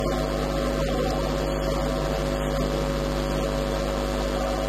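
Steady electrical mains hum with an even background hiss, unchanging throughout.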